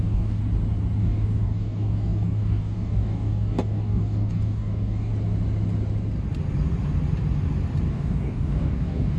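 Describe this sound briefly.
Steady loud drone of an airliner's jet engines and airflow heard inside the passenger cabin in flight.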